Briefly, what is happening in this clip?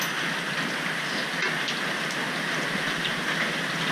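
Steady hiss of heavy rain falling.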